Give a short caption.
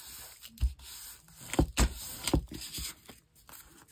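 Hands handling and pressing flat a glued, folded paper pocket made from an old book page on a cutting mat: paper rustling and scraping, with several light taps and knocks.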